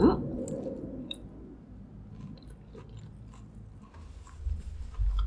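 A person chewing king crab meat close to the microphone, with scattered soft mouth clicks and a few low thuds near the end. It opens with a short vocal sound.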